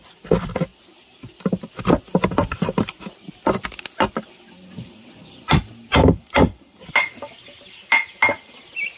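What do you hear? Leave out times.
Steel chisel hammered into a timber plank to cut a mortise.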